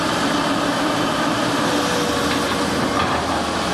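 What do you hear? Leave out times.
Caterpillar 320C hydraulic excavator working: its diesel engine runs steadily at working speed under a constant hum.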